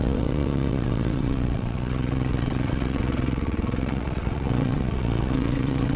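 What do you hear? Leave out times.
Dirt bike engine heard from on the bike while riding, running the whole time with its pitch stepping up and down several times as the throttle is opened and closed.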